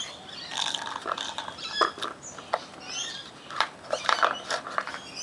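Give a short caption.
Puppies nosing and pawing at a red plastic Nina Ottosson level 1 dog treat puzzle on brick paving.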